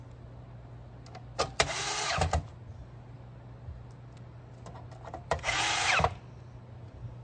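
Cordless drill-driver spinning in two short bursts of under a second each, about four seconds apart.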